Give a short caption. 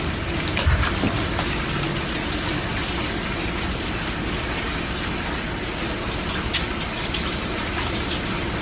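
Tap water running steadily from a faucet onto a plastic cutting board as squid is rinsed and rubbed clean by hand. A few brief knocks come through.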